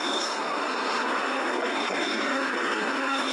SBG, Carrer Vell - Entrada al pueblo
Tarde lluviosa de domingo a la entrada del pueblo.
St Bartomeu del Grau, Spain, 14 August 2011